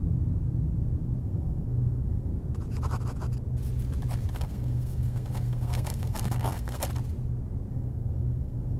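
Pen scratching on paper in a run of short strokes for about four seconds, as notes are written on a spiral-bound notepad, over a steady low hum.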